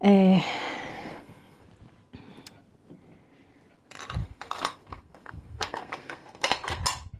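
Cast-iron parts of a vintage Porkert hand grain mill clinking and rattling against each other as they are fitted together, with many sharp metal clicks in the second half. Near the start there is a brief, louder pitched sound with a hissy tail.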